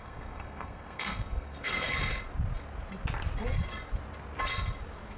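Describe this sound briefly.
Metal frame tubes of a fabric play crib knocking and clinking while they are fitted into the nylon cover, with the fabric rustling. There are several separate knocks and rustles.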